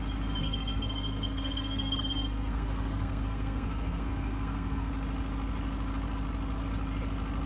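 An engine idling steadily with a constant low hum. A high-pitched whine runs over it and stops about two and a half seconds in.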